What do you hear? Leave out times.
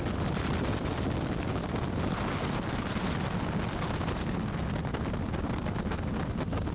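Motorcycle engine running under heavy wind noise on the microphone while riding.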